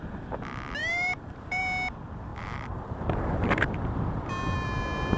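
Paragliding variometer beeping its climb tone over a steady rush of wind on the microphone: a short upward chirp about a second in, a brief beep just after, then a longer steady higher tone past the middle.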